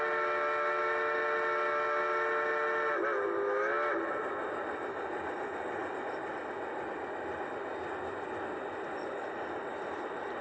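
Whistle of a battery-powered G-scale model steam locomotive, played as a chord of several tones. It is held for about three seconds, then dips and swells into a short second blast about three seconds in. After that comes a steady running noise from the train.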